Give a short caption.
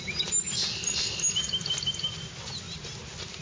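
A horse trotting on a sand arena, its hoofbeats soft over a steady low background rumble.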